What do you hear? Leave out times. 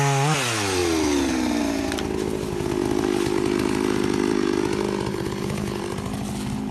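An old Partner P70 two-stroke chainsaw, which its owner says is low on compression, idling with repeated throttle blips.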